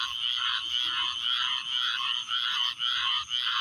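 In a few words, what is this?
frog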